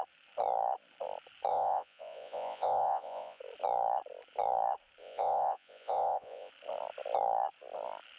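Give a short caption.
Truncate-snouted burrowing frogs (Glyphoglossus molossus) giving their mating calls to attract a mate.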